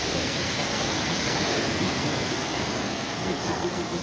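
Surf from a stormy sea breaking and washing up a pebble beach: a steady, loud rush.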